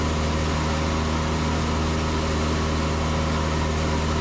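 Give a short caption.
Single-engine Cessna's piston engine and propeller running at a steady, even drone, heard from inside the cockpit.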